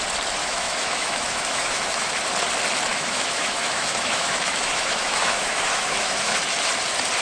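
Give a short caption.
Thin venison slices in a hoisin-sriracha marinade sizzling in a frying pan over a portable gas stove: a steady, even hiss.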